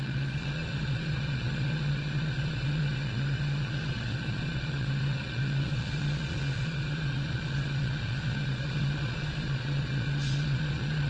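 Steady low machine hum with a few faint, thin, high steady tones over it, unchanging in level; a faint short rustle about ten seconds in.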